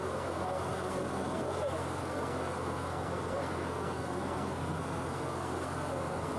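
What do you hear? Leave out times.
Steady whirr of large pedestal fans with a constant low hum, and faint indistinct voices underneath.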